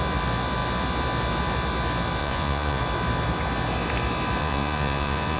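A loud rush cuts off abruptly just after the start, leaving the steady low hum of a running three-phase rooftop condensing unit with faint steady whining tones.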